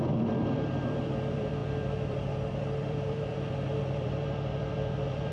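Steady drone of a warship's engines and machinery heard on deck, a constant hum under a noisy rush.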